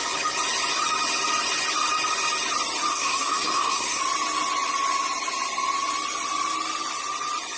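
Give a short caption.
Small CNC lathe turning a part: the spindle drive runs with a steady high whine over the hiss of the tool cutting.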